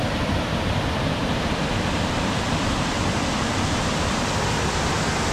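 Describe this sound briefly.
Waterfall rushing.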